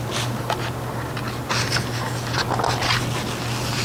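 Paper rustling and a few light clicks as a picture book's pages are handled and turned, over a low steady hum.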